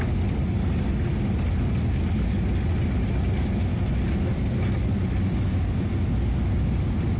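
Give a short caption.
Long metro escalator running with a steady, unchanging low rumble from its moving steps and drive, with a faint high whine above it.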